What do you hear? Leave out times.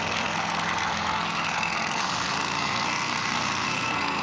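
A 5 hp Briggs & Stratton single-cylinder engine converted into an air/steam recompression engine, running steadily with a loud hiss from its exhaust.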